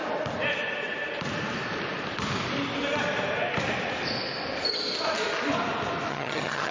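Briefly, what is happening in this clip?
A basketball bouncing on a sports-hall court during live play, with players' voices and movement on the court, echoing in the hall.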